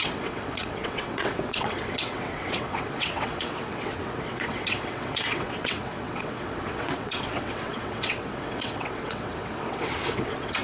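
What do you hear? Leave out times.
A person chewing food close to the microphone.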